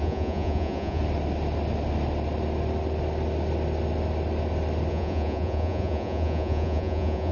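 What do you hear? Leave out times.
Cessna 172's piston engine and propeller running steadily in flight: a loud, even drone with a deep hum.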